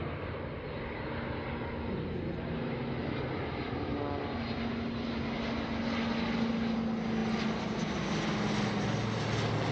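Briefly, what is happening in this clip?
A C-17 Globemaster III's four turbofan jet engines and a C-47 Skytrain's twin radial piston engines flying past together in a low formation flyby.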